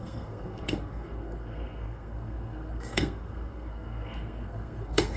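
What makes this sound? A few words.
dishes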